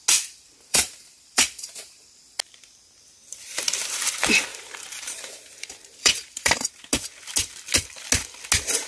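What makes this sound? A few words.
digging tool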